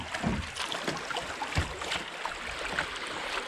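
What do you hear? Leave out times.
Fast, muddy river water rushing and splashing in riffles around a kayak, with paddle splashes.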